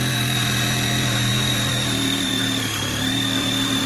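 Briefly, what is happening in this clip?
Handheld power tool running steadily as it cuts off a car seat's headrest.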